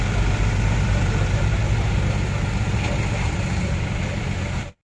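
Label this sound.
truck engine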